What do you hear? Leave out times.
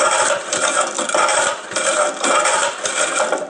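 Old Briggs & Stratton lawn mower engine being cranked over without starting, to check for spark at the plug.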